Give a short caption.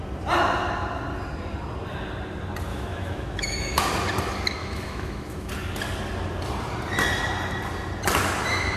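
Badminton doubles rally: rackets striking the shuttlecock in sharp hits at irregular intervals, echoing in a large hall over a steady low hum.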